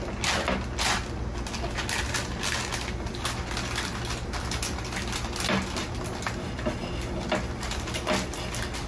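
Plastic MRE food pouches and the flameless ration heater bag crinkling as they are handled and slid together, in short spells of crackling, with one sharper crackle about five and a half seconds in.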